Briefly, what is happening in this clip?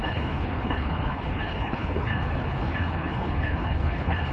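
Approaching train's locomotive giving a steady low rumble, with a bell ringing evenly and continuously over it.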